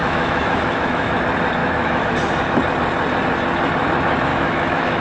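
Mercedes-Benz concrete mixer truck running steadily: an even engine and machinery noise.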